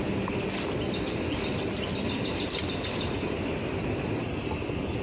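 Steady outdoor ambience with scattered faint, short high chirps and ticks.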